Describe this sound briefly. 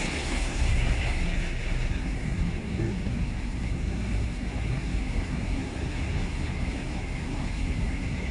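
Small hail and rain falling on an asphalt street: a steady hiss over a low rumble.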